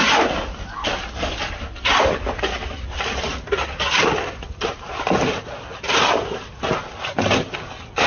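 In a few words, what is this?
shovel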